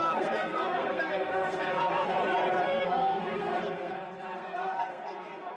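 Many men's voices shouting over one another in open-outcry trading on a metal exchange ring, a dense, loud babble of traders calling their deals.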